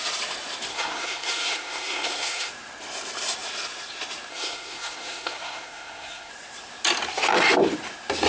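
Soft rustling of a paper tissue dabbing and lifting excess water off wet watercolour paper, then a louder spell of crinkling and handling noise near the end.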